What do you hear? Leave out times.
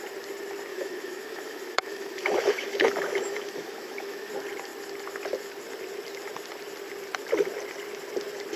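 Water splashing as a hooked catfish thrashes at the surface beside the boat while it is reeled in and netted.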